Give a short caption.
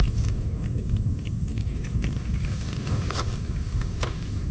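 Scattered small clicks and scratches as a blue crab is worked free of the mesh of a hoop crab net by hand, over a steady low rumble.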